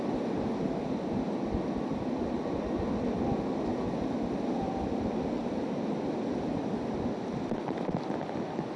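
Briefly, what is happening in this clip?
Hurricane-force wind and driving rain: a steady rushing noise.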